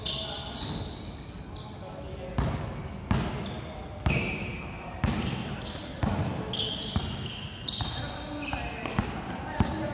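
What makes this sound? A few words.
basketball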